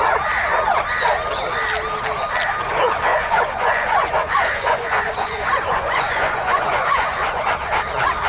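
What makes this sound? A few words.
animal calls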